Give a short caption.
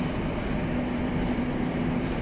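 Moscow Metro 81-765/766/767 'Moskva' train running at a steady speed, heard inside the passenger car. The running noise is a steady rumble with a constant low hum.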